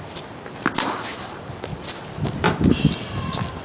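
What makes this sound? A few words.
tennis racket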